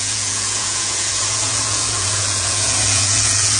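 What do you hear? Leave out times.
A power tool running steadily: a low hum under a loud hiss.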